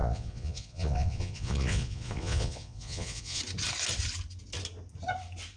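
A convent's wooden revolving torno being turned round, with low rumbles and knocks, bringing a plastic bag of cookies through the wall; a rustle about four seconds in.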